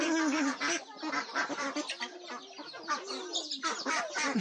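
Domestic chickens clucking, a busy run of short repeated calls.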